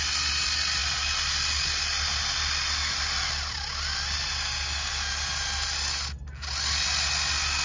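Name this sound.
toy tractor motor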